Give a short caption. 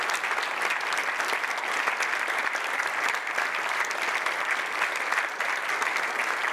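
An audience applauding.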